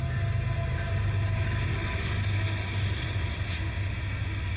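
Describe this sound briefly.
Union Pacific freight train passing.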